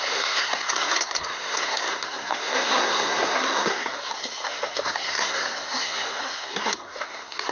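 Footsteps and clothing pushing through dry brush: a continuous scratchy rustle full of small crackles and snaps of twigs and stems, easing off briefly near the end.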